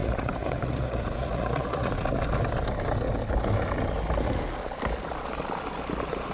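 Boat motor running steadily, a low rumble, as the boat moves toward a hooked fish.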